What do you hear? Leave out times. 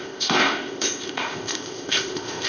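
Bakery kitchen work: irregular knocks and clatters of utensils, pans and trays on hard surfaces.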